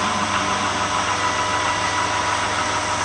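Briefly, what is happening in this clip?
Dynamic balancing machine spinning a Ducati M900 crankshaft and flywheel to measure its balance.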